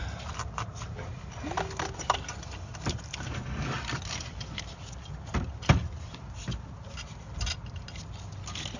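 Scattered light metallic clinks, knocks and rattles as the metal intake pipe of a Ford 7.3L Power Stroke diesel is worked loose and lifted out of the engine bay by hand.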